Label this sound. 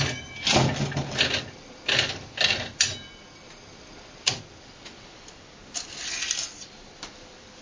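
slot machine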